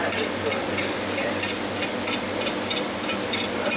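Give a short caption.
Homemade low-temperature-difference Stirling engine running.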